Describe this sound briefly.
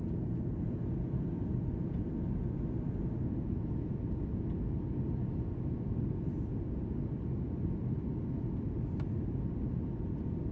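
Jet airliner cabin noise: a steady, even rumble of engines and airflow heard from inside the cabin, with a faint steady whine above it.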